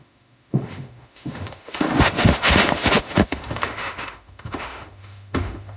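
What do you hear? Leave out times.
Footsteps on bare wooden stairs going down into a basement.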